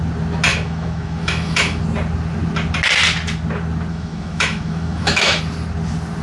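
Light clicks, taps and scrapes of small parts being handled and fitted on a model airplane, about seven in all, with a louder, longer scrape-and-knock about three seconds in and another sharp knock about five and a half seconds in, over a faint steady low hum.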